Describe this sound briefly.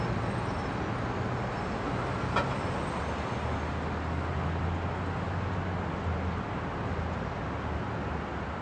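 Steady city street traffic: heavy vehicles such as trucks and buses running their engines in a continuous low rumble.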